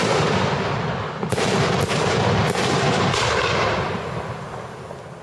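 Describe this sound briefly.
Professional fireworks display.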